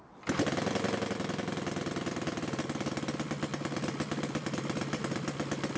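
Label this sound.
model airplane engine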